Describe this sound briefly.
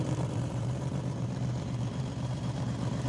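Honda VFR800's V4 engine idling steadily, with a deep even hum, through an exhaust whose new collector-box-to-silencer section is only slid together, with no gasket, sealer or clamp yet.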